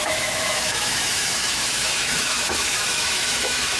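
Printer paper being slowly peeled off a gel printing plate coated with tacky acrylic paint: a faint crackle of paper lifting from the wet paint, with a few small ticks.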